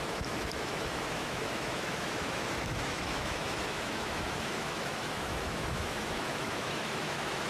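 Waterfall and creek water rushing steadily through a rock gorge, an even hiss with no breaks.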